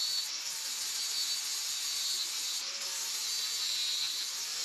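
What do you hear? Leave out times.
Angle grinder grinding rust off an old steel axe head: a steady, loud grinding hiss over the motor's whine, which wavers slightly in pitch throughout.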